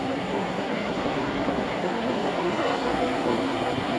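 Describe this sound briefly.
1971 McGraw Edison Thomas Edison 6000 BTU window air conditioner running on cool: the fan blowing air over a steady compressor hum. The compressor runs smoothly and really quiet on its new mounts.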